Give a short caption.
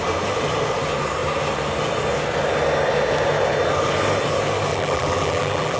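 Handheld hair dryer running steadily, blowing a continuous stream of air.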